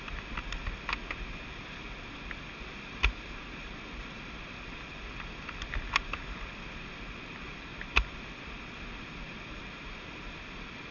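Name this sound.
airsoft rifle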